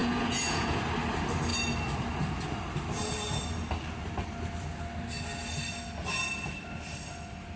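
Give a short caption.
Diesel railcar train approaching and passing close by.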